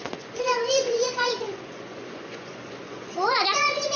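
Children's voices: a boy's short calls about half a second in and again near the end, with a couple of brief clicks right at the start.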